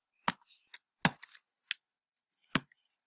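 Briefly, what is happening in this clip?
Typing on a computer keyboard: about ten sharp keystrokes at an irregular pace, with short pauses between them.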